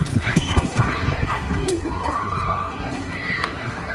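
Children's voices shouting and calling at a busy playground, one long held call about halfway through, with a quick run of light knocks in the first second.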